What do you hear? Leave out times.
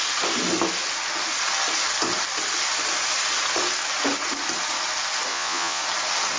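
Chopped tomato, onion and garlic sizzling in hot oil in a wok, stirred with a wooden spatula. Irregular scrapes and light knocks of the spatula against the wok sound over the steady sizzle.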